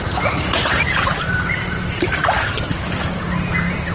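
Muddy stream water rushing and splashing, under a steady high insect drone, with one sharp click a little under a second in.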